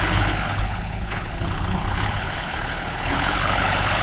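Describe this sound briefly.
Kubota M6040SU tractor's diesel engine running under load as it pushes fill dirt with its front blade, its sound swelling and easing as the tractor works back and forth.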